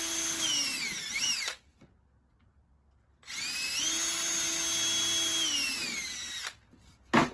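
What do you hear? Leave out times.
Cordless drill pre-drilling into a 2x4 wooden block.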